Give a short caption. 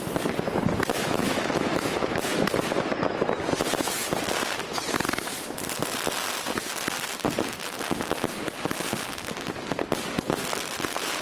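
Consumer firework batteries (cakes) from PGE, Pyrostar and Helios fired in a chain: a dense, unbroken barrage of rapid, overlapping bangs with no pause.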